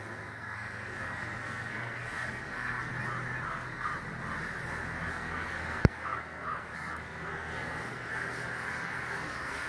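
A flock of crows cawing, many calls overlapping, over a steady low hum. There is one sharp click about five and a half seconds in.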